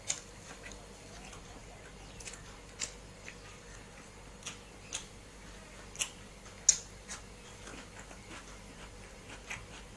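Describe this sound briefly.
Eating rice and curry by hand from a metal plate: fingers mixing and scooping rice, with chewing and scattered sharp clicks.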